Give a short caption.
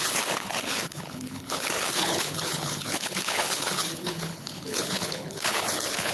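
A plastic snack packet crinkling and rustling as a baby shakes and waves it. The crinkling runs on and off.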